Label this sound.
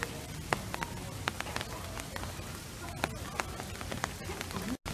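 rain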